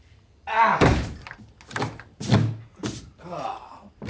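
A man's wordless vocal sounds, broken up by several thuds; the loudest thud comes about a second in.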